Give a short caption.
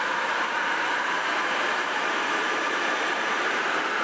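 Metro train in an underground station: steady rumble and hiss.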